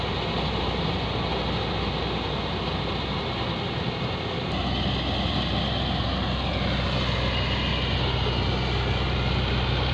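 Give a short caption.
Kuldeep 932 combine harvester's engine and threshing machinery running steadily while it cuts wheat, a loud continuous drone.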